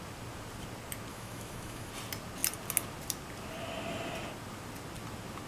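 Small metal clicks and a short scrape as a thin steel shim is worked in around the plug of a brass lock cylinder to free it from the housing. The clicks are faint and sharp, several coming close together a little before the middle, with one more near the end.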